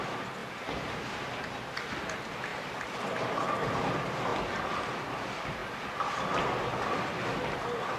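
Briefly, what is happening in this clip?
Bowling centre din during tournament play: many people chattering, with bowling balls rolling and pins crashing at intervals on the lanes.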